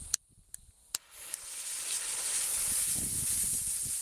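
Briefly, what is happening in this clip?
A Nico Ninja cracker, a small China firecracker.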